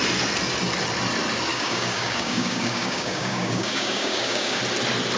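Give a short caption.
Hornby model of the Hogwarts Express locomotive 5972 Olton Hall running on its track: a steady whirr from its electric motor and a rattle of its wheels on the rails. It grows louder and quieter as it circles the layout.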